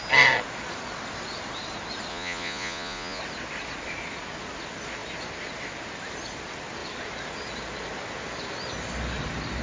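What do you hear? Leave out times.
Domestic geese honking.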